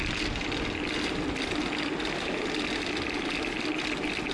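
Wind rushing over the microphone while riding a bicycle, with a steady low hum underneath.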